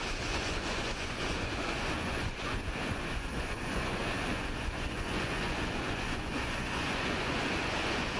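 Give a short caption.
Steady, loud wind rush and buffeting on the microphone of a camera riding on an Art-Tech Diamond 2500 radio-controlled glider in flight.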